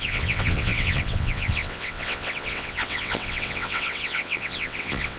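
A flock of young meat chickens peeping continuously in quick, short, high chirps, with a low rumble under them for the first two seconds.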